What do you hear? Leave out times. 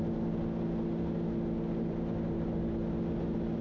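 Sea-Doo GTX 170 personal watercraft's Rotax 1630 ACE three-cylinder engine running at a steady cruising speed: a constant, even-pitched drone over a steady rush of noise.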